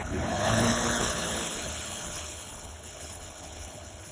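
Four-wheeler ATV engine revving hard and accelerating up a steep sand hill, its pitch rising over the first second, then fading steadily as the quad climbs away.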